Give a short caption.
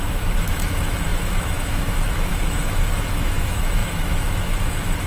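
Steady room tone picked up by a computer microphone.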